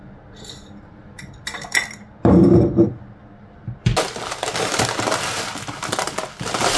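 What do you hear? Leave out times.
Baking paper crinkling and crackling as it is lifted off a baking tray and folded.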